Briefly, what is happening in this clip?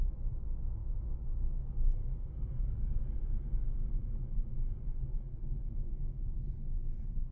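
Steady low rumble of a car driving, heard from inside the cabin: engine and road noise picked up by a dashcam.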